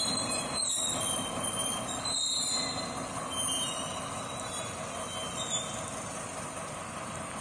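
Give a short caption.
Railway wheels squealing on the track.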